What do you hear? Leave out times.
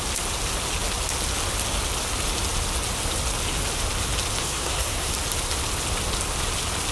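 Steady rain falling, an even hiss with a few scattered sharp ticks.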